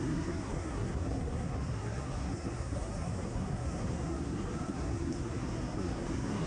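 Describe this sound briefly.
Motorcycle riding at highway speed: heavy wind rush on the microphone over the steady hum of a Honda sportbike's engine, whose pitch climbs slowly.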